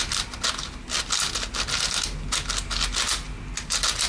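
YJ YuFu 7x7 M magnetic speedcube being turned by hand for its first turns: a quick, irregular run of plastic clicks and clacks as the layers turn, with a brief lull about three seconds in.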